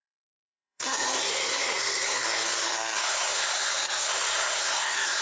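Electric dog-grooming clippers running with a steady buzz while trimming the fur on a poodle's foot. The sound cuts in abruptly about half a second in.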